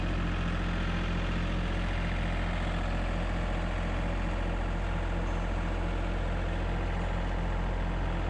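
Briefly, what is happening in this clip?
An engine running steadily at idle, a deep even hum, with a few brief high chirps over it.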